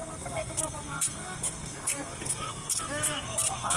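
A toddler running and kicking a small plastic ball on brick paving: irregular sharp taps, about a dozen in four seconds, with short squeaky tones that rise and fall among them.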